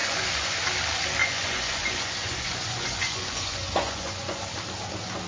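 Ground onion, garlic and ginger paste sizzling in hot oil in a kadhai, stirred with a metal spoon that clinks against the pan a few times.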